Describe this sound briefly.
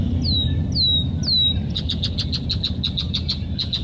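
A bird calling.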